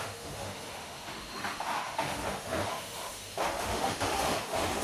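Henry canister vacuum cleaner running, its wand dragged over a sanded fibreglass pond floor and sucking up the dust. It grows louder and rougher about three and a half seconds in.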